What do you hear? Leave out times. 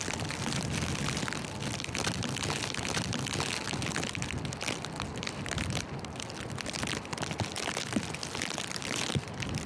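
Footsteps crunching through deep fresh snow, a dense crackle of small crunches over a steady hiss of wind and snowfall.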